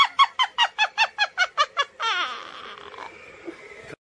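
A woman in costume as a witch gives a high-pitched witch's cackle: a rapid run of about a dozen short notes, each falling in pitch, about five a second. It trails off into a fainter cackle from about two seconds in.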